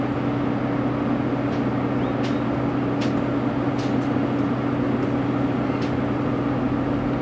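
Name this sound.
excavator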